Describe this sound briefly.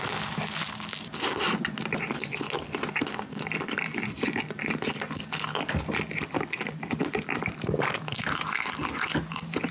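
A person biting into and chewing a soft corn-cream-filled bun (Yonsei milk cream bread), picked up close, with many small mouth clicks throughout.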